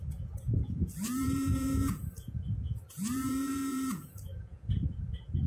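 A small electric motor buzzing twice, each run lasting about a second. Each time its pitch rises as it spins up, holds steady, and drops as it stops.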